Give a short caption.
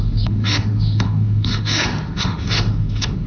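A small spatula scraping pressed blush and foundation out of the metal pans of a makeup compact: a run of short, scratchy strokes.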